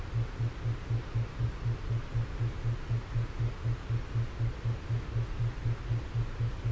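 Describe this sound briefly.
Brainwave-entrainment 'beat' track.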